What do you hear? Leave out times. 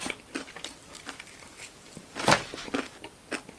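Close-miked eating: bites into breaded fried chicken fingers, crunching and chewing, in scattered bursts of crackly clicks.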